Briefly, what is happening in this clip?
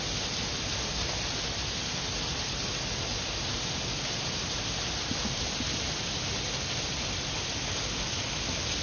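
Small waterfall pouring down a rock face onto rocks and into a pool: a steady, hissing rush of falling water.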